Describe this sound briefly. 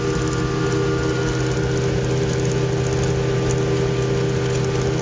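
Speedboat engine running steadily at cruising speed, an even drone over a constant rush of noise, heard from the cockpit behind the windshield.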